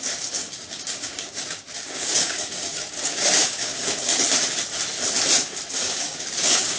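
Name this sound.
plastic bag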